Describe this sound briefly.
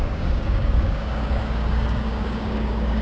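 Steady drone of a center-console fishing boat underway at trolling speed: its outboard engines running with a low rumble and a faint steady hum, mixed with wind on the microphone and water noise.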